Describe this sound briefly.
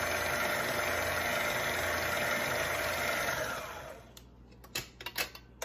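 Electric kitchen mixer beating cake batter of flour and milk.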